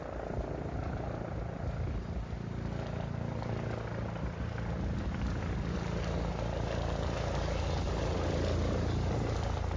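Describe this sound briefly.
Rescue helicopter coming in to land.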